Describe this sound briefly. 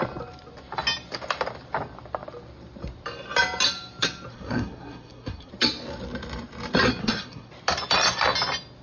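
Steel tire irons clinking, knocking and scraping against a John Deere wheel rim as a 16x6.50-8 turf tire is worked on and off the rim by hand. The metallic clanks come irregularly, some ringing briefly.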